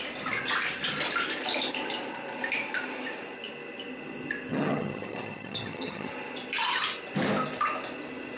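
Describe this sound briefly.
Water in a plastic crate sloshing, splashing and dripping as a LEGO submarine model is handled and lifted in it, with scattered sharp knocks of plastic.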